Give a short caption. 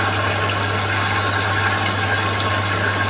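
Indesit front-loading washing machine running: a steady low hum under an even rushing noise.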